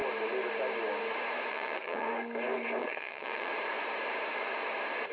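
Two-way radio speaker receiving a weak transmission: steady static hiss with faint, garbled voices breaking through, the narrow, tinny sound of a radio speaker.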